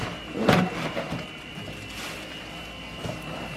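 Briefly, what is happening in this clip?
Tissue paper rustling and a cardboard shipping box being handled, with sharp crinkles and knocks.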